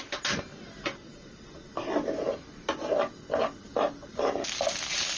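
Two sharp clicks as the gas stove is lit, then a spatula scraping and stirring fried rice in a pan. Near the end a steady sizzle starts as the pan heats up.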